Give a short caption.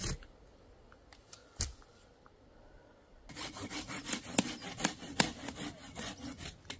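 Hand saw cutting wood in several bouts of quick back-and-forth strokes, with short pauses between bouts.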